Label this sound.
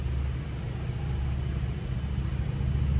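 drone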